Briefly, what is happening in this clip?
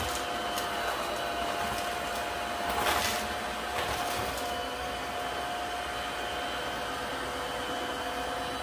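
Dreame H11 wet-dry vacuum running steadily, its motor giving an even whine over a rush of air.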